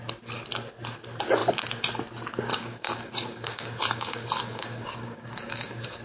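Slime being squeezed and poked between fingers close to the microphone, making quiet, irregular small wet clicks and pops. It is a batch of slime having lotion worked in to loosen it.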